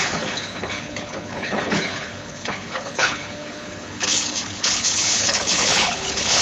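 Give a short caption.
Liebherr 944 demolition excavator breaking down a wall: rubble and metal crashing and crunching, with many sharp cracks and clatters.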